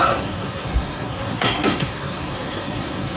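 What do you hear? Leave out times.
Cookware and utensils clattering.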